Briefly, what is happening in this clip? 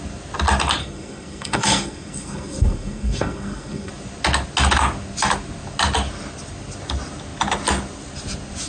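Typing on a computer keyboard: irregular keystrokes, some single and some in short runs, with pauses between them.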